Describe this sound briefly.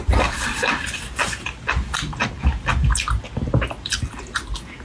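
Close-miked wet chewing and slurping of enoki mushrooms in spicy chili broth: rapid sticky mouth clicks throughout.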